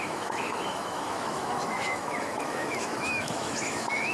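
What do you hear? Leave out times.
Small birds chirping in short calls over a steady outdoor background hiss, with a few isolated sharp clicks.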